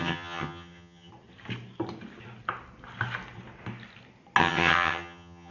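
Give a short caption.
Metal spoon scraping and clinking irregularly against a stainless steel bowl while stirring raw chicken pieces through a curd-and-spice marinade. The strokes come unevenly.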